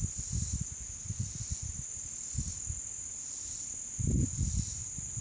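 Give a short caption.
Steady high-pitched chorus of insects.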